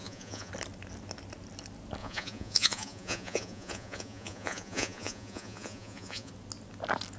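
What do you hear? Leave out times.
Close-miked chewing of a large Philadelphia sushi roll: soft, wet mouth clicks and smacks at irregular intervals.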